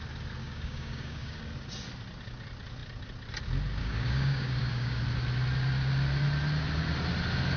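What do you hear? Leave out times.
Six-wheel dump truck's diesel engine running while its tipper bed is hoisted to dump soil.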